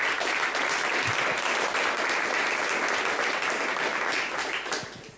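Audience applauding, many hands clapping together; the applause starts just after the opening and dies away near the end.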